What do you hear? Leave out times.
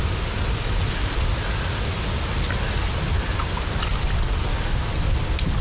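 Steady hiss of water, over a low uneven rumble, with a few faint clicks.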